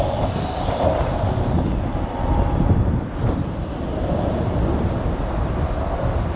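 Steady rumble of a moving car, road and engine noise, with no sharp events.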